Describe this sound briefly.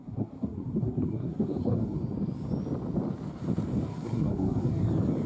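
Radio-controlled model airplane's motor and propeller running as it taxis and takes off, under heavy wind buffeting on the microphone.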